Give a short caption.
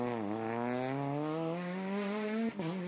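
Peugeot 208 rally car engine revving hard, its pitch climbing through the gears with brief breaks at the upshifts.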